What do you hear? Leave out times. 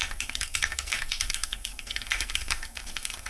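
Fast typing on a Keychron Q6 full-size CNC-aluminium mechanical keyboard: a dense, continuous stream of key presses, quite silent for a mechanical board.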